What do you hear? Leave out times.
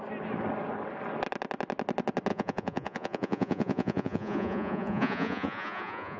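Machine-gun fire: rapid, evenly spaced reports in long strings, with an attack helicopter passing overhead.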